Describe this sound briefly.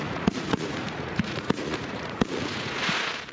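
New Year's Eve fireworks: a dense, unbroken barrage of bangs and crackles from rockets and firecrackers.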